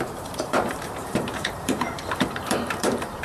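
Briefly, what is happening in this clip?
Irregular sharp clicks and light knocks of hard plastic and metal parts being handled inside a washer cabinet, as the inlet valve and its wiring are worked back into place, over a faint steady low hum.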